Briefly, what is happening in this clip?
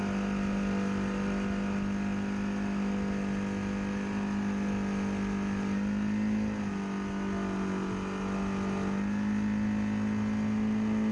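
Rebuilt Mercury 115 outboard motor running hard under tow load.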